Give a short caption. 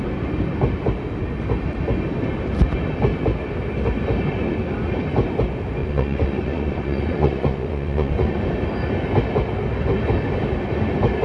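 LHB passenger coaches passing close by at speed.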